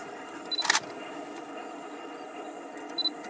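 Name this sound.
camera shutter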